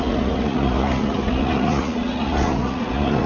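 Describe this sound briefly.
Huddig 960C6 backhoe loader running with its boom-mounted hydraulic brush cutter spinning, a steady hum under frequent sharp cracks and ticks as the blades chop roadside brush and saplings.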